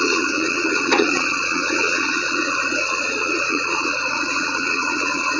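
JCB 3DX backhoe loader's diesel engine and hydraulics running steadily as the boom swings back from loading a tractor trolley, with a single knock about a second in.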